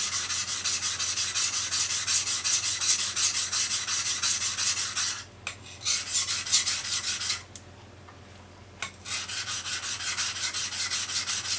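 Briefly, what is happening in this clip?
Deba kitchen knife being sharpened on a soaked whetstone: rapid back-and-forth strokes of the steel blade grinding on the wet stone. A few light clicks and knocks come first.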